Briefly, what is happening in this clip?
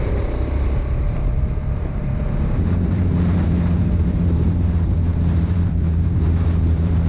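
Kawasaki KLR 650 single-cylinder motorcycle running under way, with wind rushing over the microphone. The engine note holds steady for stretches and changes suddenly a few times.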